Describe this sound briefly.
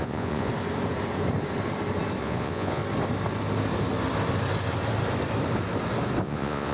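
Moving auto-rickshaw's small engine running steadily, with road noise, heard from inside the open-sided cab.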